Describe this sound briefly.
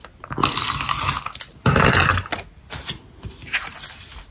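Paper and card stock being handled on a tabletop: several rustling, sliding swishes.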